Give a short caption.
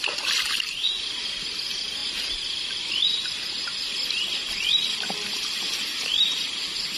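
Water splashing and dripping as a folding net shrimp trap is pulled up out of a pond.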